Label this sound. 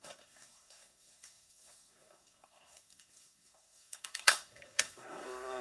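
cow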